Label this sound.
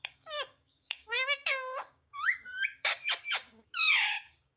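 parrot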